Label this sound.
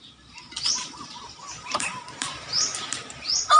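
rooster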